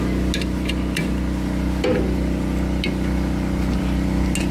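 Short, sharp metallic clinks of hand tools on the steel parts of an excavator swing reduction gearbox being reassembled, about six scattered through, the loudest about two seconds in. Underneath runs the steady low hum of an engine.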